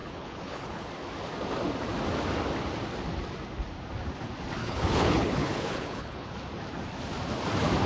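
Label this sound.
sea waves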